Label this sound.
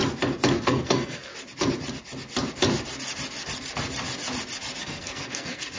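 sharpening plate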